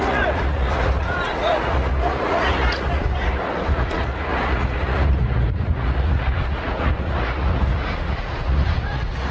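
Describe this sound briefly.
Outdoor football game sound: wind rumbling on the microphone under distant shouting and talk from players and onlookers.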